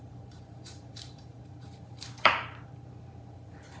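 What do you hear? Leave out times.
Chef's knife cutting broccoli on a plastic cutting board: faint clicks and three sharper knocks of the blade on the board.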